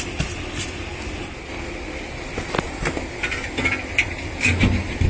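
Handling noises: scattered light knocks, taps and rustles as chopped leaf feed is worked in a plastic-lined box and its transparent cover is handled. Behind them runs a steady high-pitched background hum.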